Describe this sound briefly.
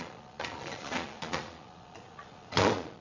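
Metal baking tray clanking and scraping against a countertop electric oven as it is pulled out of the oven, in a string of separate knocks.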